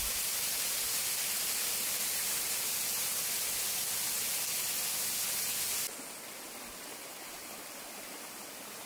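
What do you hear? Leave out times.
Thin waterfall falling from a rock overhang and splashing onto stones, a steady hiss of water.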